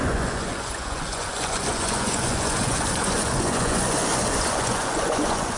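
Ocean surf washing over shoreline rocks, a steady rushing wash that swells to a louder breaking wave about four seconds in.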